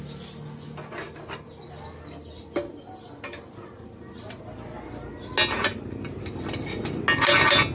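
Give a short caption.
Loose steel pieces clinking and knocking against a steel beam as they are set in place by hand.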